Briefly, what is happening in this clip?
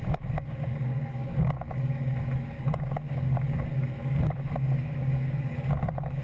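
Cigarette Cafe Racer powerboat's engines running steadily at speed, with wind and rushing water on the open deck.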